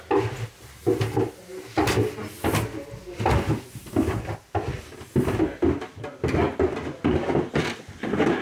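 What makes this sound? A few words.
footsteps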